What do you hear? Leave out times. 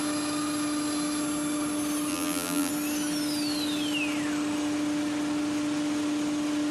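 A CNC router's spindle routes grooves into a wood panel.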